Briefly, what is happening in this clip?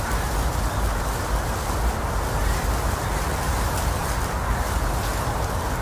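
Steady outdoor ambience: an even background of distant activity with a low rumble and faint scattered ticks, with no single sound standing out.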